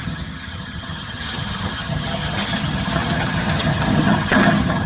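A loaded wheeled cart rolling over a concrete floor with a low rumble, carrying a heavy cast-iron brake drum, with a sharp clunk about four and a half seconds in and a smaller one near the end.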